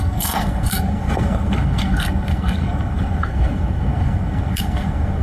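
Close-miked chewing with wet lip-smacking and mouth clicks, a few of them sharper, about half a second in and again near the end, over a faint steady low hum.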